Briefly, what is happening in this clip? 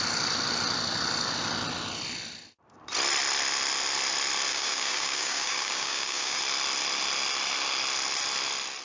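Draper D20 cordless portable pressure washer running, its battery-driven pump giving a steady high whine as it sprays soapy foam from the attached foam bottle.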